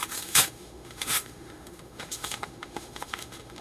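A padded paper mailer being torn open: a sharp tear about half a second in, another just after a second, then lighter crinkling of the paper.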